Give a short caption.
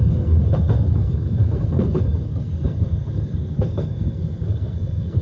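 Electric train heard from inside the carriage while running.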